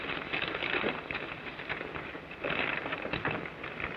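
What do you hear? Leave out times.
Paper ballots being written on, handled and handed in around a table: irregular small rustles and clicks throughout, with no voices.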